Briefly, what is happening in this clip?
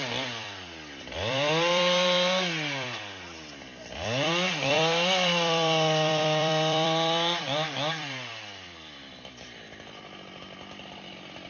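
Husqvarna 395XP two-stroke chainsaw revving up and down in short bursts as it cuts into a log.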